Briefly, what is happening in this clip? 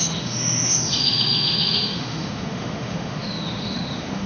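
Small birds chirping.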